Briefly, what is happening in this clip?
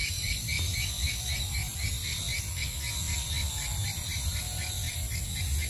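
Rural outdoor ambience: an insect chirping in a fast, even trill over a low steady rumble.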